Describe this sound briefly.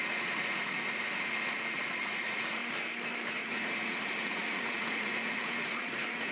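Electric stick blender with a chopper bowl attachment blitzing a coriander, garlic, ginger, lime juice and oil dressing to a coarse paste.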